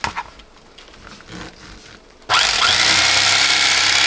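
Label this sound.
electric fillet knife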